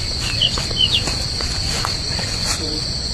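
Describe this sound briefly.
Steady high-pitched insect chorus, pulsing evenly, with short rising chirps now and then.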